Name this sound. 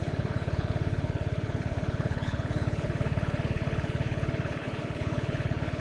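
scooter engine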